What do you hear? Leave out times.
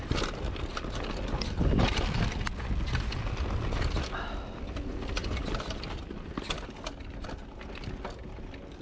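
Downhill mountain bike riding a rough trail: wind rumbling on the action camera's microphone, with frequent knocks and rattles from the bike over uneven ground.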